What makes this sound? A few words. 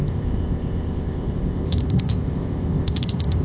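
harbour noise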